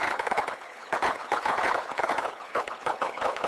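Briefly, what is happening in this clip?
Aerial fireworks going off in a rapid barrage.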